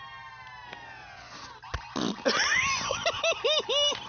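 A held steady tone that sags slightly in pitch, then a click, then a person's voice making goofy, nonsense character noises, the pitch swooping up and down several times a second.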